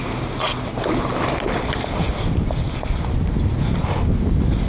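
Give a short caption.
Baitcasting rod and reel being handled while fighting a hooked bass.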